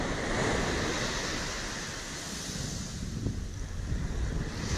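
Surf breaking and washing up a beach, with wind buffeting the microphone.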